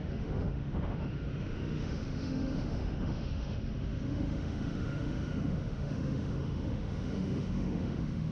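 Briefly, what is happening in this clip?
Yamaha WR250R's single-cylinder four-stroke engine running under load as the dirt bike is ridden, its revs rising and falling with throttle and gear changes, with a steady rumble of wind on the microphone.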